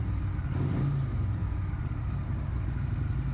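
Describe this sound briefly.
1970 Harley-Davidson V-twin engine with a Tillotson carburetor running steadily at idle.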